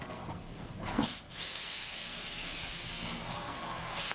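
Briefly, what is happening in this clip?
Compressed air hissing into a bicycle inner tube as the tyre is inflated.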